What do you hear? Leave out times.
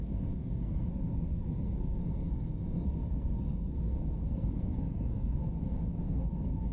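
Steady airliner cabin noise on approach to landing: engines and air rushing past the fuselage, heard from inside the cabin.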